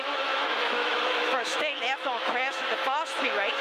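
Rally car engine at full throttle, heard from inside the cabin, its revs sweeping up and down again and again as it accelerates along a straight and shifts gear.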